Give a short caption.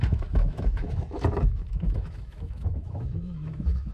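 Steady low rumble of a boat at sea, with scattered clicks and knocks from the deck.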